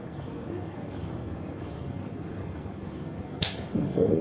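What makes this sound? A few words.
gas lighter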